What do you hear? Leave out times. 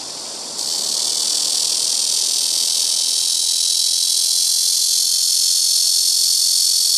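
Blackish cicada (Cryptotympana atrata) calling.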